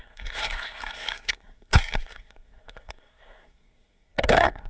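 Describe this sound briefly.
Water sloshing and splashing around an underwater camera as it is lifted out of the water.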